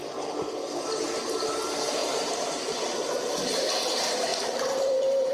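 Steady rushing, water-like noise with a faint held tone underneath, swelling a little louder after the middle.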